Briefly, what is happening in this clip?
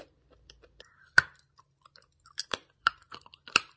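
Chewing and crunching a big piece of white chalk dipped in paste.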